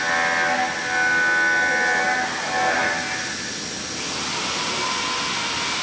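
CHENCAN SG1525 gantry CNC machining center milling an aluminium mold plate: the spindle and end mill give a steady whine of several tones over the hiss of cutting. A little past two and a half seconds in, the tones fade and an even hiss remains.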